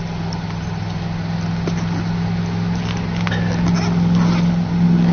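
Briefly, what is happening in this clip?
Steady low hum of a Jeep Gladiator pickup's engine idling, with scattered light clicks, clinks and rustling as winch cables, remote and fittings are packed into a soft bag.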